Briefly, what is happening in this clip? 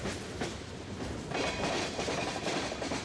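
Freight cars of a BNSF manifest train rolling past close by: a steady rumble of steel wheels on rail, with a continuous run of clicking and clattering as the trucks pass.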